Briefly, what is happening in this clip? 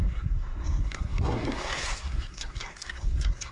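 Splashing at the water surface as a topwater propeller bait is jerked across a lake for peacock bass, with many small ticks throughout.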